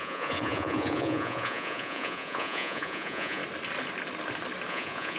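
Cubed squash tipped from a bowl into a pot of boiling broth, the pieces splashing in over about a second, then the pot bubbling steadily with a few light clicks as the last pieces are shaken out.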